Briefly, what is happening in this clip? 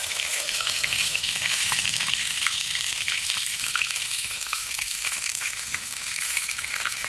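Masala-coated mushroom pieces deep-frying in hot oil, a steady dense sizzle full of fine crackles. It is the water held in the mushrooms boiling off in the oil.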